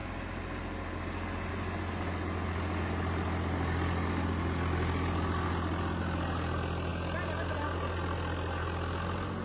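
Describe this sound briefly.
Swaraj 855 FE tractor's three-cylinder diesel engine running steadily under load while pulling a 9-foot rotavator through the soil in first low gear.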